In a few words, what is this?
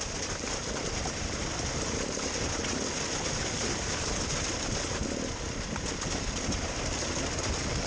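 motorcycle engine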